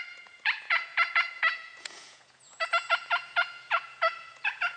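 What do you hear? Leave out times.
Turkey yelping and cutting.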